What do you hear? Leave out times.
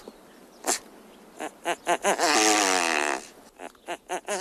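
Great bustard calling: three drawn-out, breathy calls that each fall in pitch, separated by a few short clicks and pulses.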